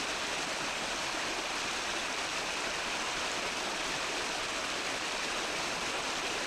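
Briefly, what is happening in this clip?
Mountain stream babbling steadily over its bed: an even, unbroken rush of flowing water with no change in level.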